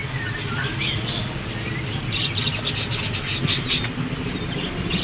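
Scattered short chirps and calls from many caged small songbirds, over a steady low background hum.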